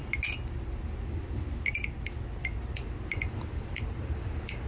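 Polaris balisong (butterfly knife) being flipped: sharp metallic clicks as its handles swing round and knock together, about a dozen over six seconds, some in quick clusters, the loudest just under half a second in.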